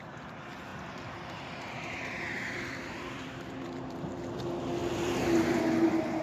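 Road traffic passing on the adjacent road: tyre noise swells and fades as vehicles go by. A louder vehicle with a steady engine hum peaks about five and a half seconds in.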